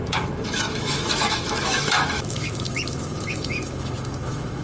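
Metal spoon stirring liquid in a metal pot, with a wet swishing and two sharp clinks of the spoon against the pot, about a third of a second and two seconds in. A few short chirps near the three-second mark.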